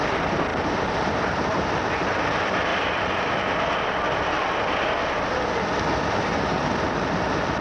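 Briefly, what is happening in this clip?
Steady drone of the Graf Zeppelin's engines, with a low hum, on an old film soundtrack.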